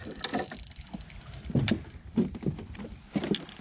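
Irregular knocks, taps and clicks of handling in a small jon boat as a hooked crappie is brought in, the loudest a thump a little under two seconds in.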